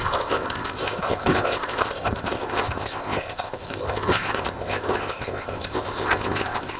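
Lions growling as they wrestle down a Cape buffalo, a dense, continuous clamour with short high chirps over the top.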